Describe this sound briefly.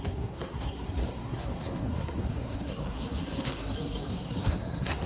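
Wild garlic stems snapping and leaves rustling in short, scattered clicks as they are picked by hand, with birds singing in the background.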